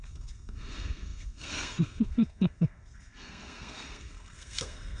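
A man breathing out heavily, with a quick run of five short chuckles about two seconds in and one sharp click near the end.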